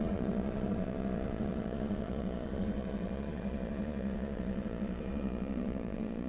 Funkhaus Nalepastr., Berlin - fridge
Funkhau Nalepastr., sound of a fridge, room ambience.
(SD702, Audio Technica BP4025)